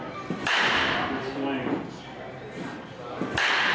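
Baseball bat striking pitched balls twice, about three seconds apart, each a sharp crack followed by a short ring.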